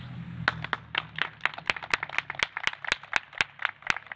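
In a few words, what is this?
clapping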